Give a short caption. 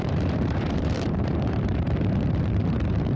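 A pontoon boat running under way: a loud, steady rush of wind buffeting the microphone over the hum of the boat's motor.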